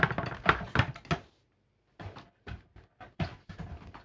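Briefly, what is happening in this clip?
Handling noise as a hard plastic TV speaker enclosure is set down and shifted into place on the TV's metal back chassis.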